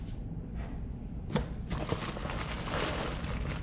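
Plastic mailer bag crinkling and rustling as a cardboard box is pulled out of it, with a single knock about one and a half seconds in and the rustling growing louder in the second half.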